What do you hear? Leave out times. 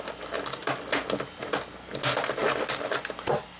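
Plastic pieces of a 5x5 Rubik's Cube clicking as they are pushed and snapped into place in the top layer: a string of irregular sharp clicks.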